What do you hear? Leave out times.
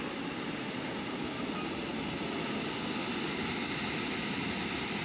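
Steady rolling rumble of trains at the platform: an EN71 electric multiple unit drawing in beside a train of open freight wagons.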